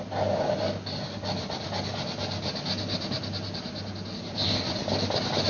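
Felt-tip marker rubbing across paper in quick strokes, colouring in, a little louder from about four and a half seconds in.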